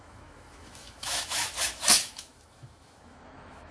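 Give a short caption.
Hands reassembling an electric angle grinder: metal parts and screws clicking and knocking against the housing and bench, with about six short, loud bursts as a cordless drill-driver runs the housing screws in.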